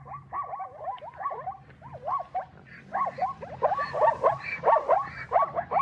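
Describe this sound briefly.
Animal calls.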